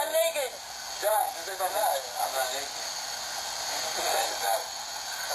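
People talking in short bursts over a steady background hiss, the words not clear enough to make out.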